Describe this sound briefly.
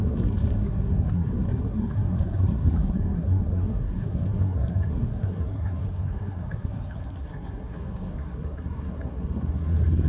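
Car driving on city streets, heard from inside the cabin: a steady low rumble of engine and road noise.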